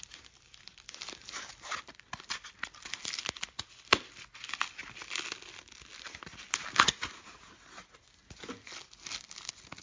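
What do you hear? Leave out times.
Clear plastic wrapping crinkling and tearing as it is pulled off wooden chair parts, in quick, irregular rustles and rips.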